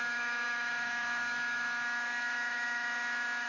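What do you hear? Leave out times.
Radio-controlled scale helicopter, a Thunder Tiger MD 530 body converted to a 'Little Bird' on JR Ergo mechanics, in flight: a steady, loud high whine of its motor and rotor with many overtones.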